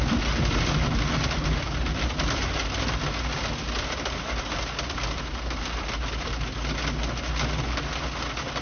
Sound effects > Natural elements and explosions
Medium Rain on Jeep Roof - Interior 1
Medium rain on roof of Jeep Wrangler. Interior recording.
rain, raindrops, raining, vehicle, weather